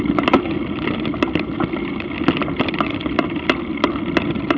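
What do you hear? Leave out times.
Mountain bike ridden over a dirt singletrack: a steady rush of tyre and wind noise, with frequent sharp clatters and knocks as the bike rattles over rough ground.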